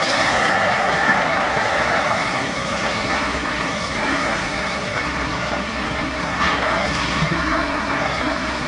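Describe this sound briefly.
Fire truck's engine and pump running steadily, a drone of several held tones.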